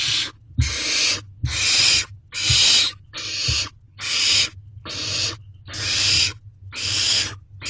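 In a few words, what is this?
barn owlet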